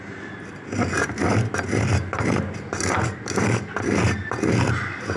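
Hands mixing flour in a bowl, rubbing and scraping the mix against the bowl's side in repeated strokes about two a second, starting about half a second in.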